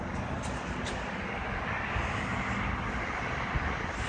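The Nissan D21's 2.0-litre four-cylinder engine idling with a steady low rumble, with a few faint light clicks in the first second.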